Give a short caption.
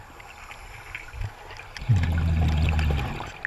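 Scuba breathing through a regulator underwater.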